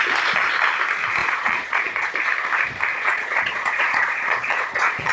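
Audience applauding, a steady stream of many hand claps.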